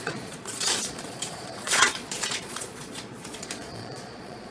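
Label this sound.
card pack wrapper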